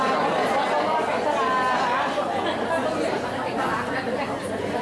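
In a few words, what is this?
crowd chatter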